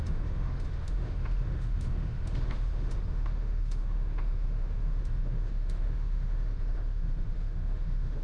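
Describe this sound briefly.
Off-road van, most likely a UAZ-452 'bukhanka', heard from inside its cabin while driving on a rough forest track: a loud, steady low rumble of engine and road with knocks and rattles from the body.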